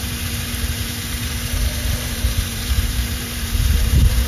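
Rain Jet No. 14 brass shrub spray sprinkler running, its low fan of water giving a soft, steady hiss. Underneath, a low rumble comes and goes and swells briefly near the end.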